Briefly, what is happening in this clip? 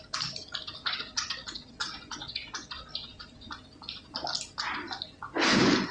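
A cat lapping milk from a plastic plate.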